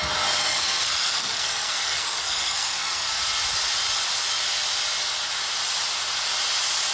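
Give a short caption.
Union Pacific Big Boy 4014, a 4-8-8-4 articulated steam locomotive, sounds its chime steam whistle as one long held chord for most of the first two thirds, over the pulsing beat of the engine working.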